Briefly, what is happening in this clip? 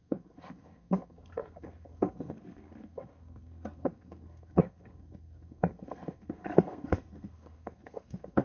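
Irregular plastic clicks and knocks as parts of a Hoover FloorMate Edge hard-floor cleaner are handled and a latched piece is worked free.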